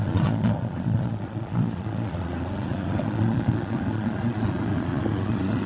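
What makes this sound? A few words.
tractor engine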